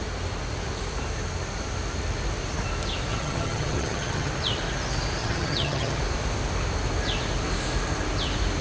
Soundscapes > Nature
Countryside, Tran An - Vietnam.
Recording of Vietnamese countryside in Tran An. 6/1/25
Countryside, fieldrecording, birdsong